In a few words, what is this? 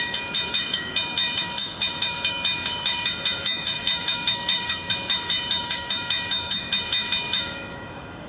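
crossing bell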